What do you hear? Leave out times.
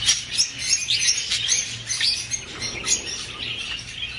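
Several budgerigars chattering and warbling together: a dense, continuous stream of fast chirps, clicks and squeaky twitters, over a faint steady low hum.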